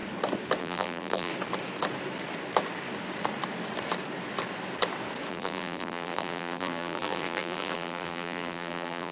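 Irregular light clicks and taps, several a second, as hands handle plastic engine-bay parts, over a steady hiss.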